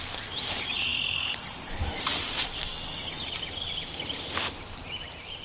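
Outdoor ambience: short, high chirping animal calls, a couple of soft rustling steps in grass, and a low rumble of wind on the microphone. The sound cuts off abruptly near the end.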